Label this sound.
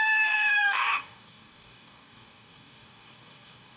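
rooster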